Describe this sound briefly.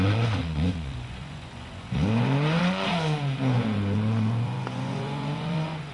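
Small four-cylinder engines of historic rally cars, a Fiat 127 Giannini and an Autobianchi A112 Abarth, driven hard past on a stage, the revs climbing and dropping again and again as the drivers shift gear and lift for bends.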